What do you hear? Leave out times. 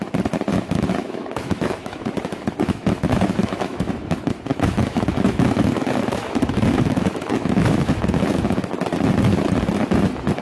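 Daytime fireworks.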